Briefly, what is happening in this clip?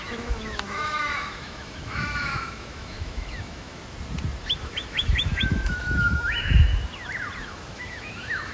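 Birds calling outdoors.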